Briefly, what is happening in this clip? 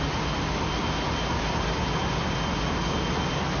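Loud, steady drone of a ship's engine-room machinery, dominated by the deep, rapidly pulsing rumble of large diesel engines running.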